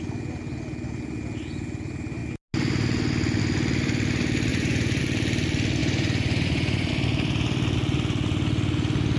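A small engine running steadily at an even idle-like speed, louder from about two seconds in.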